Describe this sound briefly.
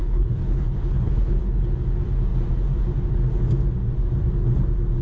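Steady road and wind noise inside the cabin of a Tesla Model 3, an electric car with no engine sound, cruising at highway speed.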